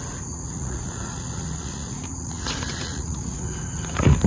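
Steady high-pitched chorus of insects. Near the end come a few brief low thumps as the test-lead cables are handled.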